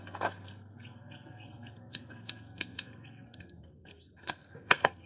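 A few sharp, ringing metallic clinks as a steel gear shaft is handled and fitted into the open aluminium crankcase of a Bajaj auto rickshaw two-stroke engine. Under them is a low steady hum that drops away about halfway.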